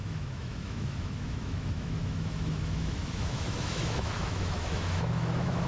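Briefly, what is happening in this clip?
Toyota LandCruiser 100 Series 4WD engine running while driving a track, its pitch rising and falling with the revs and gear changes, over tyre and wind noise.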